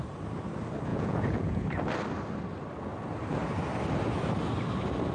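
Wind rushing over the microphone of a moving car, with the car's road noise underneath.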